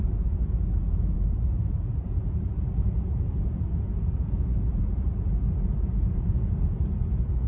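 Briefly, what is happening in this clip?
Steady low rumble of a car driving on a paved road, heard from inside the cabin: tyre and engine noise.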